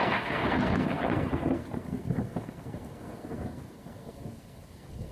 Dramatic overhead thunderclap
Hasty recording, so a little over on level but pretty dramatic thunderclap captured in urban area. Some rain evident.
Recorded using built-in mics of Zoom H2N